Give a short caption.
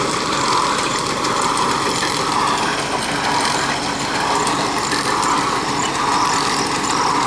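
A large engine running steadily, with a regular pulsing beat.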